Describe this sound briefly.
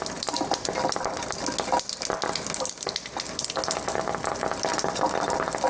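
Rapid, irregular crackling and popping as a long-reach lighter's flame is held in a thin stream of 9.5 pH Kangen ionized water, over the hiss of the water running into the sink. The demonstrator takes the pops for dissolved hydrogen in the water igniting.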